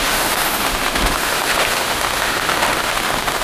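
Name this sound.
rain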